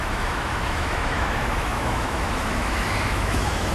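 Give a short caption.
Steady road traffic noise from cars on the street, with a constant low rumble.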